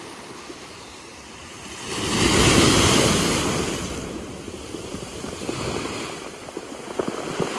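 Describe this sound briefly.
Ocean waves breaking on a rocky cobble shore: a steady wash.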